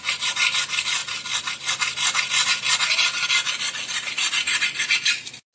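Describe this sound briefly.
A hand file rasping in quick back-and-forth strokes on a JAWA motorcycle's metal clutch cover, flattening dented, raised spots on the gasket face that were causing oil leaks by propping up the gasket.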